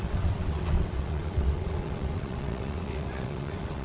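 Cabin noise inside a moving Gillig Low Floor Plus CNG city bus: a steady low rumble from its natural-gas engine and the road, with a thin steady whine above it.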